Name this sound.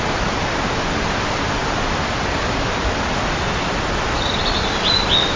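noise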